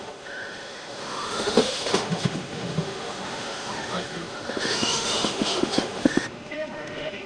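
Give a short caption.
Electric radio-control monster trucks racing on a dirt track: high motor and gear whine that rises and falls with the throttle, with a few sharp knocks as they land off jumps.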